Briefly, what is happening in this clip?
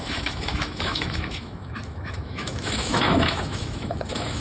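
Scattered footsteps and scuffs on loose gravel and wet stone paving.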